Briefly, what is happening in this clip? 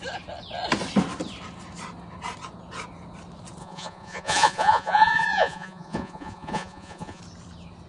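Dog panting.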